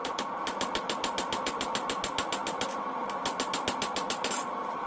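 A hand hammer strikes a red-hot leaf-spring steel blade held on an anvil. The footage is sped up four times, so the blows come rapid-fire at about eight a second, in three runs with two short pauses. A steady hiss runs underneath.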